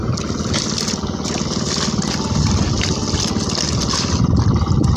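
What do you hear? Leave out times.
Wet mud and shallow water sloshing as a long-handled scraper is dragged through a flooded rice paddy.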